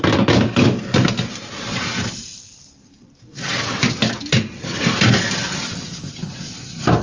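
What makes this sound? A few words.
baking tray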